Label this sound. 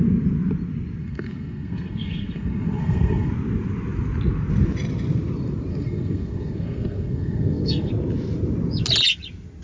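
coffee maker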